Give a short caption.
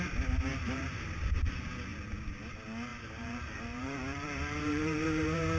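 KTM 150 SX two-stroke motocross engine heard from the rider's helmet camera, revving up in long rising sweeps and dropping sharply off the throttle over and over as the bike is ridden hard round a dirt track. A few sharp thumps stand out.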